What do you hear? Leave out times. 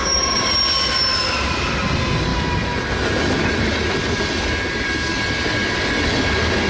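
Freight train of autorack cars rolling past at speed: a steady rumble and clatter of wheels on rail, with a high steady squeal from the wheels.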